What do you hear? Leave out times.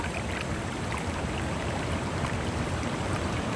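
Mountain river rushing over boulders in a small cascade: a steady, even water noise with scattered small splashes and droplet ticks.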